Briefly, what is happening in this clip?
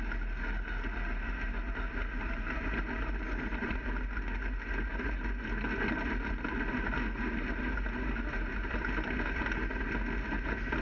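Dirt-track race car's engine running steadily, heard from inside the cockpit with wind buffeting the onboard camera's microphone.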